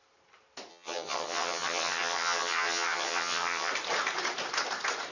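Audience applauding: many people clapping at once, starting about half a second in.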